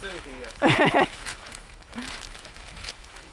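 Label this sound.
newspaper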